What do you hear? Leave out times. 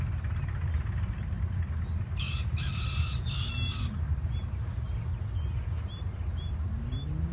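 Farmyard chickens, a rooster and hens clucking, over a steady low rumble.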